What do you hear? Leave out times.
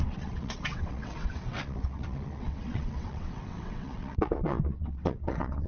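Steady low rumble of a fishing boat's engine with wind at sea, with a few small clicks and knocks.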